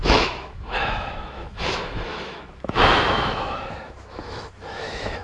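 A hillwalker's heavy breathing close to the microphone: a few hard breaths, the longest and loudest about three seconds in.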